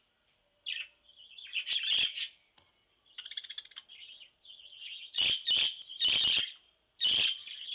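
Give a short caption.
A group of budgerigars chirping and chattering in quick bursts, with loud sharp chirps cutting through the chatter and short pauses between bursts.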